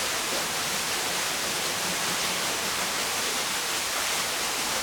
Koseška korita, Kobarid, Slovenia - Waterfall Brusnik
Waterfal Brusnik in a gorge.
Lom Uši Pro, MixPreII
Slovenija